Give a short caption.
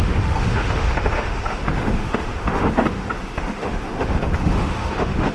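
Wind buffeting the microphone on a fast mountain-bike descent of a dirt trail, with tyres rumbling and frequent rattling clicks from the bike.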